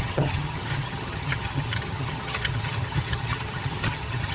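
Small metal clicks and taps of a Quantum Iron 410 baitcasting reel's case and side plate being fitted together by hand as the thumb screws are worked into place, with one sharper tap about half a second in.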